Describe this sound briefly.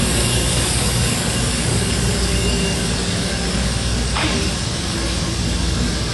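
Steady low hum and rumble of a large engine-repair shop hall.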